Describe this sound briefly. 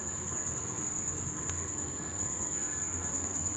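Crickets chirring in a steady, unbroken high-pitched chorus.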